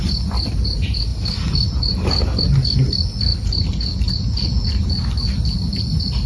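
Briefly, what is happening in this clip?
Crickets chirping: a steady, high, evenly pulsed chirping that runs on without a break, with faint scattered clicks and knocks beneath it.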